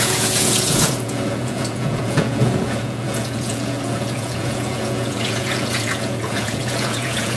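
Water in a pot in a stainless steel sink, swished and scooped by hand as shredded cassava flakes are washed, with a louder rush of water in about the first second. A few light knocks come near the end.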